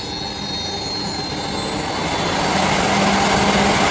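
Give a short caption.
Woodmaster 8-spindle, 32-cutter CNC wood milling machine running, its spindles working wooden stock.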